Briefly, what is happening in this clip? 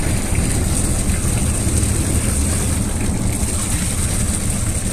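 Engines of a large river tanker-barge passing close by: a steady low drone.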